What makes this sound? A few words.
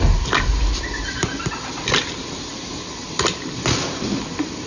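cooking pot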